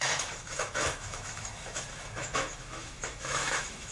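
Plastic parcel wrapping crinkling and crackling as it is handled and opened by hand, with one sharp snap about a quarter second in and scattered short crackles after.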